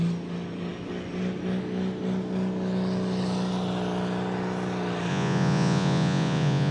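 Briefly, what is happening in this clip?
Ford Farm Stock pulling tractor's diesel engine running flat out under the load of the pulling sled.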